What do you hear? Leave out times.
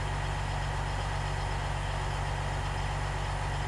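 Heavy diesel truck engine idling steadily.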